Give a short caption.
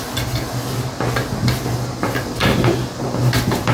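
Long thin wooden rolling pin (oklava) rolling out stiff dough on a glass-topped table, with scattered light knocks and clacks of the pin against the table.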